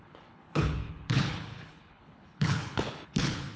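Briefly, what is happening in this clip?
Basketball bouncing on a concrete court. Its sharp impacts echo off the surrounding brick walls.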